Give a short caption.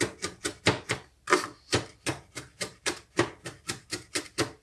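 Chef's knife rapidly chopping on a plastic cutting board, mincing fresh chillies.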